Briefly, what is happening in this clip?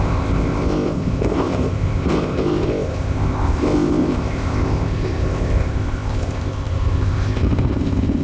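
Yamaha Ténéré 700's parallel-twin engine under way off-road, its revs repeatedly rising and falling as the throttle is worked and gears change.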